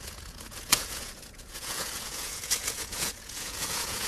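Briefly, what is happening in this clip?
A small bag holding a luggage net being opened and handled.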